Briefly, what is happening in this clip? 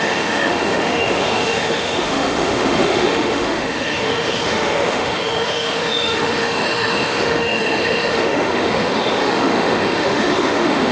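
Freight train cars rolling past close by: a steady loud rumble of steel wheels on rail, with high, wavering squeals from the wheels that come and go.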